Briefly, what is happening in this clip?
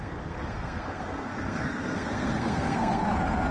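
Road traffic.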